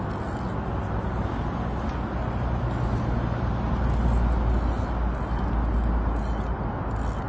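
Wind rumbling and buffeting on the microphone, a steady low noise that grows stronger about four seconds in.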